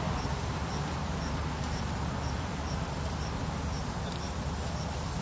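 Insect chirping at an even pace, about two short high chirps a second, over a steady low rumble of background noise.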